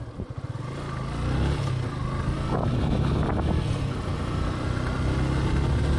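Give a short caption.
Yamaha FZ 2.0's single-cylinder engine running at road speed under the rider, with a steady low rumble mixed with wind and road noise.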